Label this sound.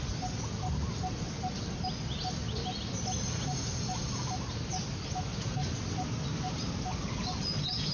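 birds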